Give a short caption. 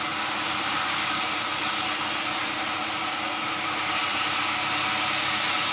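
Sawmill band saw running steadily and cutting acacia logs into slabs.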